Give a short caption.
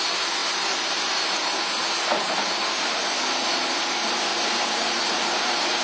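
Pile-drilling rig running steadily, a constant hissing mechanical noise of engine and hydraulics while the drilling bucket works the hole and lifts out soil, with a few faint knocks.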